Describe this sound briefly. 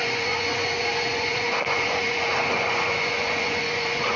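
Hands swishing and squeezing sliced shallots in a plastic bowl of salt-water brine, wet sloshing of water.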